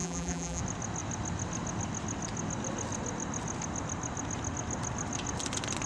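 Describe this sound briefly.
Outdoor street ambience: a steady low hum of distant traffic with a rapid, evenly pulsing high chirp throughout.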